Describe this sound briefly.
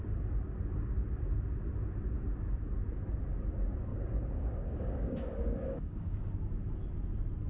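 Steady low rumble of a Eurostar high-speed train running at speed, heard inside the passenger carriage, with faint voices in the background.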